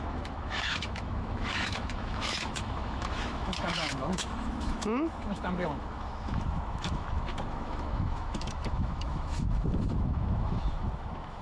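Telescopic aluminium roof-tent ladder being pulled out to length, its sections sliding and latching with a series of sharp metallic clicks and knocks, most of them in the first half, over a low wind rumble.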